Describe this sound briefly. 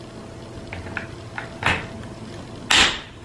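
Three sharp clacks as a socket tool and the rifle's metal parts knock together while the air-tube end plug is being fitted.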